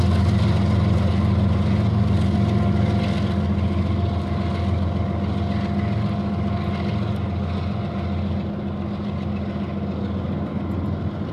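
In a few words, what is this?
diesel locomotive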